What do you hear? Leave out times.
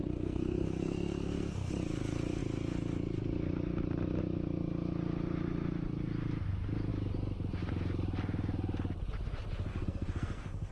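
Dirt bike engine running under way, its revs rising and falling with the throttle.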